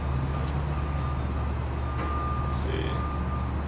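Steady low background rumble with a faint thin tone coming and going, and a short vocal sound about two and a half seconds in.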